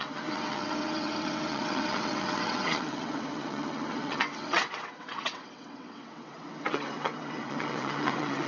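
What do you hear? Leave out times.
Komatsu PC75UU mini excavator's diesel engine running steadily.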